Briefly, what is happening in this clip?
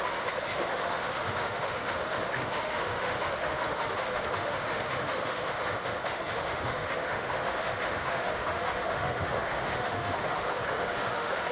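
Single-cylinder diesel engine of a homemade farm truck running steadily, with a fast, even beat.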